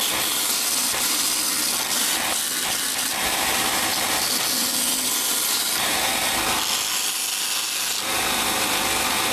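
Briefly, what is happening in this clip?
Belt sander running with a wooden knife handle pressed against its abrasive belt.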